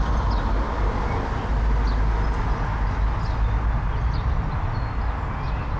all the mornings of the ... - may 4 2013 sat
Maribor, Slovenia, 4 May 2013